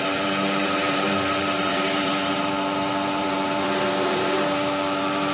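A steady hum made of several unchanging tones over an even hiss.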